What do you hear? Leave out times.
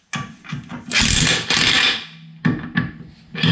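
Clinks and knocks of lug nuts and a steel wheel being handled.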